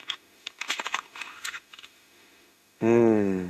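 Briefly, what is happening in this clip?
Small plastic clicks and knocks as a plastic toy train and its battery compartment cover are handled and turned over.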